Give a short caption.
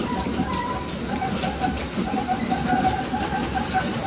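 Belanger car wash wraparound brushes spinning and scrubbing the rear of a vehicle.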